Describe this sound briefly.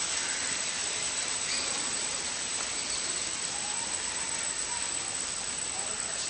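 A continuous high-pitched insect trill, steady and rapidly pulsing. Underneath are faint distant bird calls.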